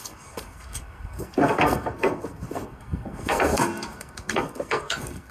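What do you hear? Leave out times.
A series of irregular knocks and clatters.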